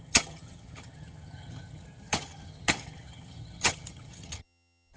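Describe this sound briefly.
Machete hacking through woody shrub stems.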